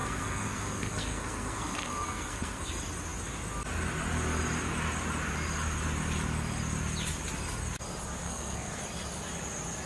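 Steady high-pitched insect drone over a low outdoor rumble; the rumble grows louder about four seconds in and drops back about eight seconds in.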